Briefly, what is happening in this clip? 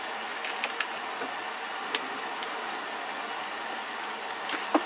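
Scattered light clicks and taps of plastic parts being handled under a car's dashboard.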